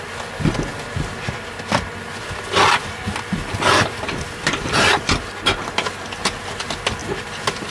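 Old carpet being rolled up and handled by hand: irregular rustling swishes and scrapes with a few light knocks, the loudest swishes about two and a half and three and a half seconds in.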